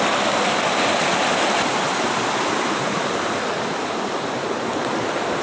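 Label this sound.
stream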